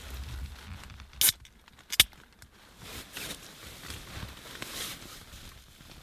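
An aluminium beer can being handled and opened: two short, sharp sounds about two thirds of a second apart, a crack-and-hiss of the tab and a click, over faint rustling of clothing and hands.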